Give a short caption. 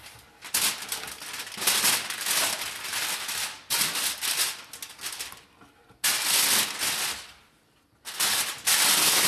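Aluminium foil crinkling and rustling in a string of bursts as handfuls of raw onion rings are scooped off a wooden cutting board into a foil pouch.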